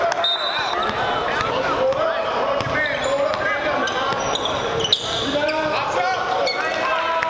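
Live gym sound of a basketball game: a ball dribbling on a hardwood court, short high sneaker squeaks, and indistinct players' voices calling out in a large hall. One sharp bang about four and a half seconds in stands out as the loudest sound.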